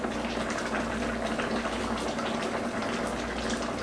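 Red snapper and tomato sauce cooking in a pan: a steady bubbling sizzle with faint crackles, over a steady low hum.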